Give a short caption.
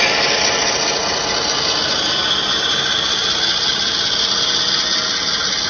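HO scale model freight train running, its intermodal well cars rolling along the track.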